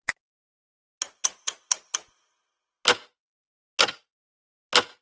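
A series of sharp, dry clicks: two, then a quick run of five at about four a second, then three louder ones evenly spaced about a second apart.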